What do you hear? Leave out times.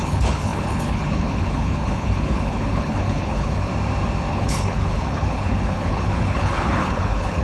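Light-rail tram heard from inside the passenger car while running between stops: a steady rumble of the wheels on the track with a faint steady hum.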